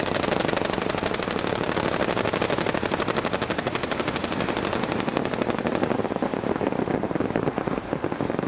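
Sustained automatic machine-gun fire, a rapid unbroken stream of shots at many rounds a second. It turns duller about two-thirds of the way through.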